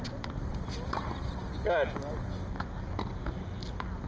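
Tennis ball struck by a racket on a forehand, a single sharp pop about a second in, with a few fainter knocks of the ball before and after it.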